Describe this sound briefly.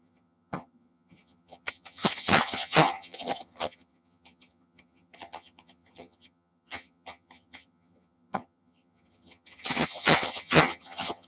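Upper Deck Series 1 hockey card pack wrappers torn open one after another.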